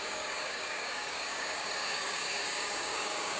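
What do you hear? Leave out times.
Handheld hair dryer running steadily at a constant pitch and level, blowing on long hair to brush out a hairspray hold.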